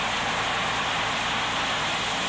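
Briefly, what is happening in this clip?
Motorized corn sheller running at full speed while shelling corn.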